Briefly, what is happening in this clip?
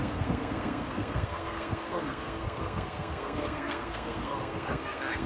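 Mitsubishi asphalt paver's diesel engine running steadily under load as the machine climbs the ramps onto a flatbed trailer.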